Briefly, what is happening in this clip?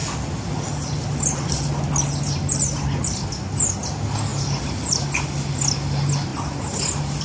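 Rapid high-pitched chirping.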